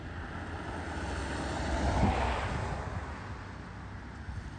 Sound effects > Vehicles
Car driving in Tampere. Recorded with iphone in fall, humid weather.
auto, car, city, field-recording, street, traffic